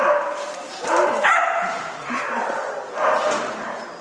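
A dog barking several times in short separate barks, echoing in a large hall, as it runs an agility course.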